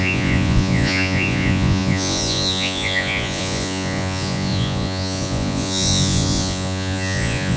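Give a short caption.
Wild birds calling in dry forest: short chirps and sweeping notes come and go.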